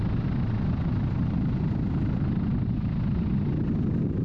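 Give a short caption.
Helicopter in flight: a steady heavy rumble of rotor and engine, with wind rushing over the microphone.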